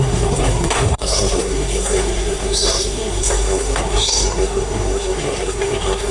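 Squid in tomato gravy simmering in a wok under a glass lid: soft bubbling with scattered pops and crackles over a steady hum.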